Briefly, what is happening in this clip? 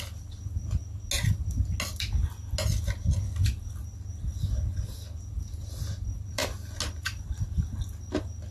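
Close-miked eating sounds: chewing of papaya salad and fresh leaves, with scattered sharp clicks of a fork against the plate, over a steady low hum and a continuous high-pitched trill.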